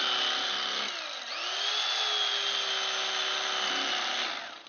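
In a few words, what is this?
electric knife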